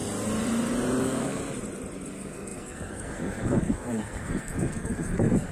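A car driving past on the road, its engine and tyre noise swelling and then fading over the first two seconds. Irregular low rumbles follow.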